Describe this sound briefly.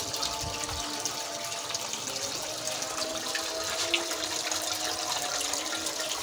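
Water trickling and splashing steadily down a homemade tiered fountain, pouring from a painted jug's spout through a cascade of stacked painted pots into the basin below.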